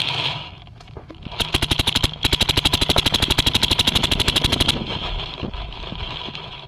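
Paintball marker firing rapid strings of shots: a short burst about one and a half seconds in, then a longer unbroken string of well over ten shots a second lasting about two and a half seconds, which cuts off suddenly.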